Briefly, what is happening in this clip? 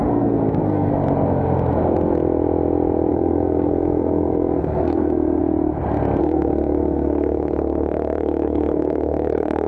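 Motorcycle engine heard from the rider's bike-mounted camera while riding.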